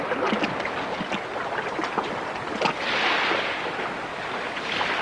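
Ocean surf washing onto a sandy beach, a steady rush of water noise that swells louder about three seconds in.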